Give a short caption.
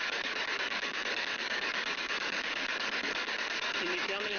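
P-SB7 spirit box scanning radio stations and played through a portable speaker.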